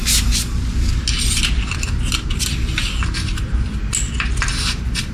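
Paper towel crinkling and rustling in quick, crisp scrapes as the oil dipstick is wiped, with small clicks of handling at the engine's oil filler, over a low steady rumble.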